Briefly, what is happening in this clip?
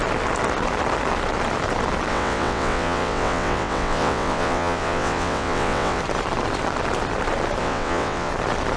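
Steady rain falling, a dense patter of drops.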